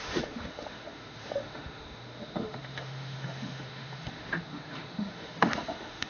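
Water lapping at a small boat's hull, with scattered light knocks and clicks as an angler plays a hard-fighting bass on a spinning rod.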